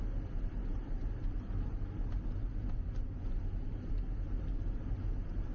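Steady low rumble of a car on the move, engine and tyre noise heard from inside the cabin.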